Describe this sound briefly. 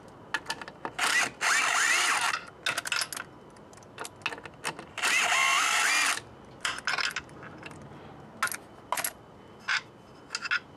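Bolts on a BMW K75 motorcycle's clutch being undone with a socket on an extension.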